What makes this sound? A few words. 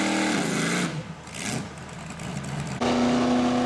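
tractor engine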